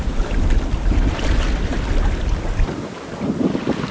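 Wind buffeting the microphone over the rush of water along the hull of a Nicholson 35 sailing yacht under sail. The wind rumble drops away sharply about three quarters of the way through, leaving the water noise.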